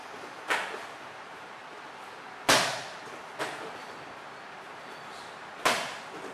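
Gloved jabs and teep (push) kicks smacking Thai pads: three pairs of sharp slaps about a second apart, the loudest about two and a half seconds in, over a steady hiss.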